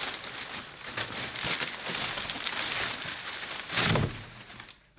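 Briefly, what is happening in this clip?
Crumpled packing paper crackling and rustling as it is pulled out of a large cardboard box.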